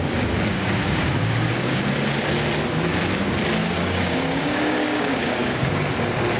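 Several demolition-derby mini trucks and vans running and revving together, a loud, steady engine din with one rev rising and falling about five seconds in.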